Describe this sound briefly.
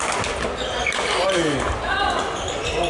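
Badminton rackets striking shuttlecocks, sharp clicks from several courts at once, with short high squeaks of court shoes on the hall floor and background voices, all echoing in a large sports hall.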